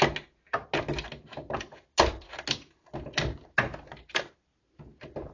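Irregular knocks and clicks as a cordless drill with a long extension bit is handled and fitted onto a screw deep inside a hollow plastic meat-grinder housing, before the drill is run.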